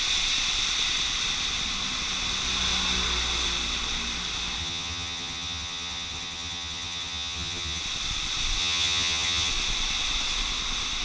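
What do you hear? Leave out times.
Steady hiss of heavy typhoon rain falling on a wet street.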